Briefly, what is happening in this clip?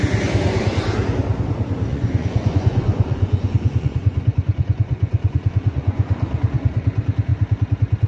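A motor vehicle's engine running steadily with a fast, even low pulse.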